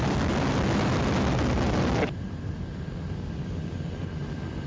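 Terran 1 rocket's first stage climbing under its nine Aeon 1 methane–oxygen engines: a loud, steady rushing noise. A little over two seconds in it cuts abruptly to a quieter, duller rumble with a faint steady tone.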